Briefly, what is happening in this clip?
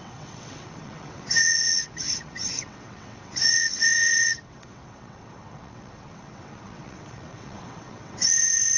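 A dented metal ARP (Air Raid Precautions) whistle being blown. It gives a series of shrill blasts: a short one, a few quick toots, a double blast.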